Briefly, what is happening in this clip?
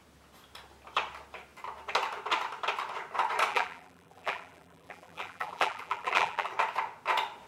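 Cat working a plastic Trixie Brain Mover feeding puzzle with its paws, making rapid plastic clicks and clatter as the sliding covers and pieces are knocked and shoved about.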